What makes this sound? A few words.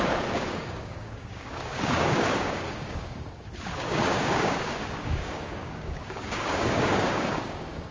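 ocean waves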